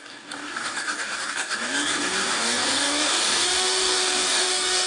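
Countertop blender puréeing a liquid anchovy-mustard dressing. The motor noise builds over the first second, its whine rises in pitch about two seconds in as the speed dial is turned up, then it runs steady.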